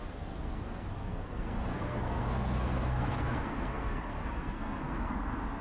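A car passing close by on the street, its tyre and engine noise swelling to a peak midway and then fading as it draws away.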